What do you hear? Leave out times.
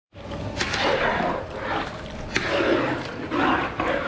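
A ladle stirring chunks of meat in watery broth in a large steel wok, the liquid sloshing and splashing in irregular bursts.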